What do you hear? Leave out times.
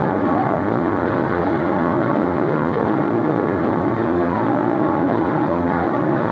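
A rock band playing live and loud, with drums, bass guitar and electric guitar together, heard as a dense, muffled, unbroken wall of sound through a camcorder microphone.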